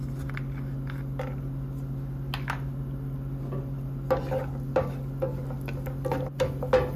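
Cashews frying in a little oil in a nonstick pan, with a few scattered pops. From about four seconds in, a spatula stirs and scrapes them around the pan in quick strokes. A steady low hum runs underneath.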